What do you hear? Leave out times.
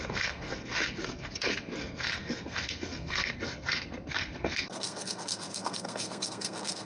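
Black peppercorns being ground in a hand-twisted pepper grinder.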